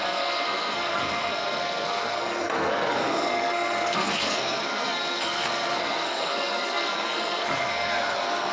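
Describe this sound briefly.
30-ton CNC busbar machine running with a steady hum, punching copper busbar.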